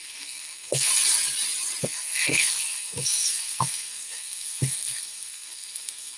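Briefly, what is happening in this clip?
Thin strips of smoked brisket sizzling faintly on an electric griddle, with about seven light knocks and clinks of a metal spatula against the griddle plate as the strips are moved.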